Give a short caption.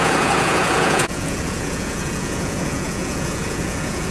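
A vehicle engine idling steadily under street noise.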